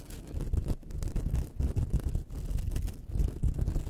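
Scratching on a star-shaped object in quick, irregular strokes.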